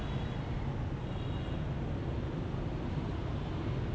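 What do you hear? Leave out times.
Steady road and engine rumble of city traffic heard from a moving vehicle, with several short vehicle horn toots.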